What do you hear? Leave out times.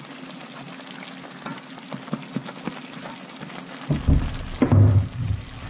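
Rabbit pieces frying in oil in a stainless steel pan.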